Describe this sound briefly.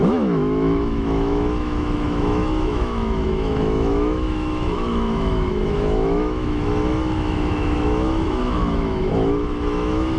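Aprilia Tuono V4 1100 engine under riding load.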